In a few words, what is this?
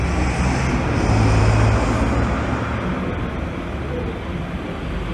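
background noise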